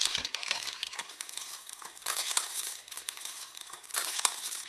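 Thin clear plastic sheet crinkling and crackling as it is pulled and peeled away from cast resin, in bursts, louder about two seconds in and again near the end.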